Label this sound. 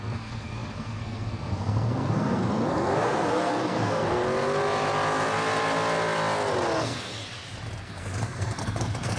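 V8 engine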